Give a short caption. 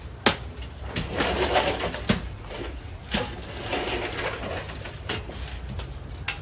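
Burning paper in an open tray giving scattered sharp crackles and snaps.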